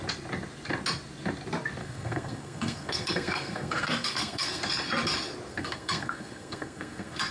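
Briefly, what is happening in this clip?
Plastic film-developing tank being agitated by twisting the film reel inside through the lid: a run of small plastic clicks and rattles in uneven bursts. This is the periodic agitation of the developer during development.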